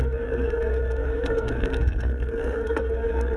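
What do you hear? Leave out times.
Mountain bike ridden on a forest trail, heard from a camera on the bike or rider: a steady running hum over a low rumble, with frequent small clicks and rattles.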